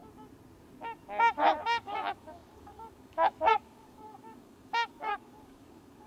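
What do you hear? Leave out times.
Trumpeter swans honking.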